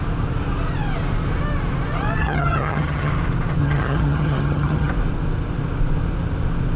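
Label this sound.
raccoon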